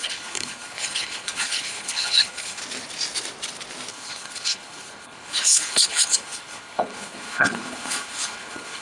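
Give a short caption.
Screwdriver turning the rusted pivot screw of jammed vintage scissors: irregular metal clicks, scrapes and short squeaks as the screw works loose.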